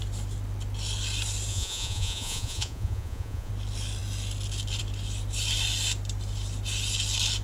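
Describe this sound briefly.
A freshly sharpened knife blade slicing a sheet of paper into thin curling strips, in a series of short rasping cuts. The paper-cutting test shows how sharp the edge is. A steady low hum sits underneath.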